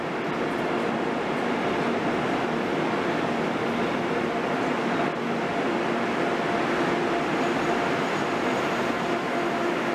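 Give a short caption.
Israel Railways double-deck passenger train at an underground station platform: a loud steady running rumble.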